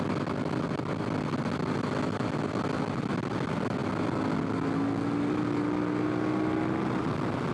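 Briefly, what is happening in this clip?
KTM 1190 Adventure R's V-twin engine running at highway speed, with heavy wind and tyre noise.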